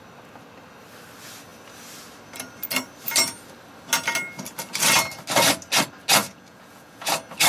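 Short, irregular metallic clatters and rattles, starting about two seconds in: a steel socket on an extension knocking and scraping against the steel mounting bracket as a bolt is worked into its slot.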